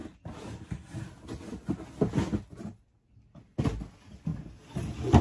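Things being handled and shifted about, rustling with scattered knocks; a sharp knock about three and a half seconds in and another, louder one near the end.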